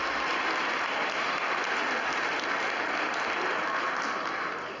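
Audience applauding, a steady mass of clapping that dies down near the end.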